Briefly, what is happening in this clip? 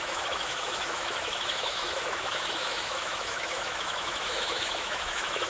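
A small stream spilling in a low waterfall over rock ledges into a pool: a steady rush of water with trickling and splashing.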